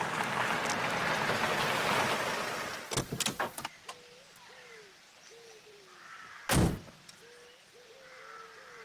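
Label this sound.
car door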